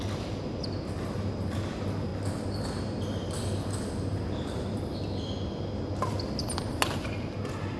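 Badminton rally on a wooden sports hall floor: court shoes squeaking again and again, and two sharp racket-on-shuttlecock hits a little under a second apart, about six and seven seconds in, over a steady low hum.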